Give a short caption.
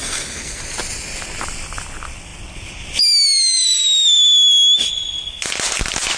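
Volt Macht 2 youth firework going off.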